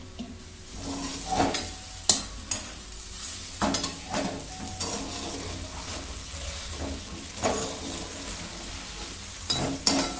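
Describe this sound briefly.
Flat metal spatula stirring and scraping sabudana (soaked tapioca pearls) in a metal kadhai over a gas flame, with a steady light sizzle of frying. The spatula knocks sharply against the pan now and then.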